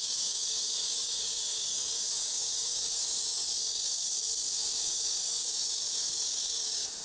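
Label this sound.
cicada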